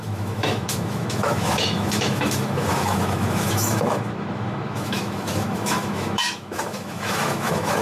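Hard objects being handled and set down: about six sharp, irregular clacks and knocks, two louder ones past the middle, over a low steady hum.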